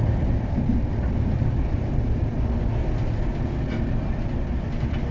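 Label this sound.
train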